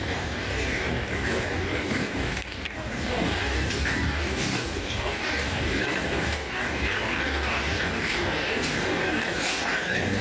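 Passengers' voices and movement in an airport jet bridge over a steady low rumble, with a wheeled carry-on suitcase rolling along the floor and a few sharp clicks toward the end.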